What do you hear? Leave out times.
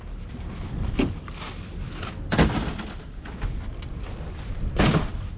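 Bags of ice dropped one after another into a boat's fish box, each landing with a dull thud.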